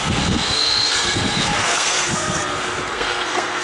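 Road traffic noise, with one vehicle passing that swells and fades about two seconds in.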